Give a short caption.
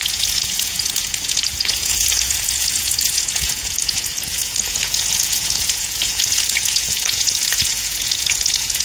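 Sausage slices frying in oil in a steel frying pan.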